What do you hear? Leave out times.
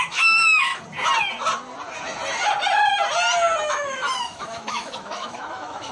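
A barn full of chickens: roosters crow again and again, several long crows in turn, over the steady clucking and chatter of the hens.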